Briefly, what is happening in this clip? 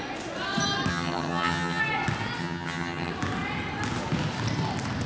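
Basketball game in a large gymnasium: a ball bouncing on the hardwood floor amid the calls and chatter of players and spectators, all echoing in the hall.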